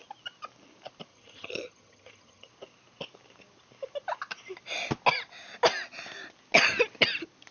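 A boy coughing and clearing his throat: a few small mouth clicks at first, then a run of loud, harsh coughs in the second half, from spicy Takis powder caught in his throat.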